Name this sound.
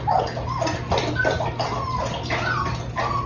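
puppy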